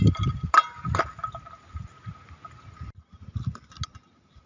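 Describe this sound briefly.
Water and mud dripping and splashing into a pan as a wet woven fish-scoop basket is shaken and tapped out over it, broken by several short low rumbles and a couple of sharp clicks.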